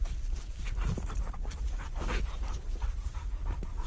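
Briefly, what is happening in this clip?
A hunting dog panting close to the microphone, with steady rustling and handling noise and a few brief voice sounds scattered through.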